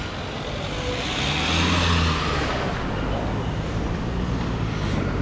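Street traffic rumbling steadily, with a motor vehicle's engine passing close by and loudest about one and a half seconds in.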